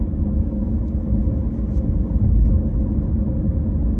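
Steady low rumble of a car heard from inside the cabin, engine and road noise with no other events.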